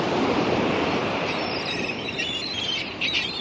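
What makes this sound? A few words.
ocean waves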